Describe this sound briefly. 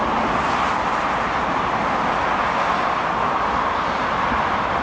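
Steady roar of freeway traffic.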